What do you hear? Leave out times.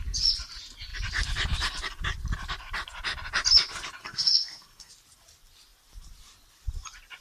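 Small black-and-tan dog panting rapidly close to the microphone while being petted, with a few short high-pitched squeaks.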